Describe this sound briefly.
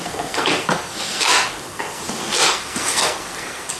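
Trowel scraping and knocking through stiff mortar in a string of short, irregular strokes, the mortar now mixed to a texture that holds without dripping.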